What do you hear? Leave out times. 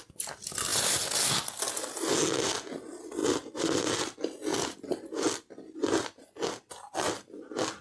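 Close-miked biting and chewing of crumbly carbonated ice.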